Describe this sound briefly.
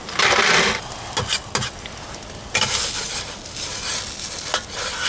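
Okonomiyaki sizzling on an iron griddle plate while a metal spatula scrapes and clicks against the plate, pushing the pancake into shape.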